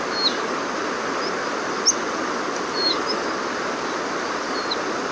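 Outdoor ambience by a river: a steady background hiss with a handful of short, high, downward-sliding bird chirps scattered through it, one sharper chirp about two seconds in.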